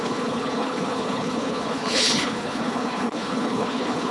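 Steady hum of room tone, with one short rustle about two seconds in as the shrink-wrapped cardboard box is handled on the desk.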